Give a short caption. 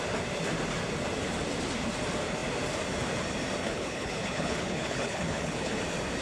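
Container freight train passing close by at speed: the container wagons' wheels run steadily and loudly on the rails, with no break.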